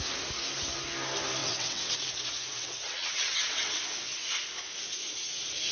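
Steady hiss of a car-wash hose spraying.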